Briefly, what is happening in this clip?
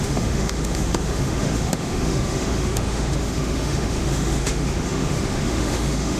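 Cabin noise of a Boeing 777-200ER rolling on the ground just after landing: a steady low rumble of engines and landing gear, with scattered small clicks and knocks.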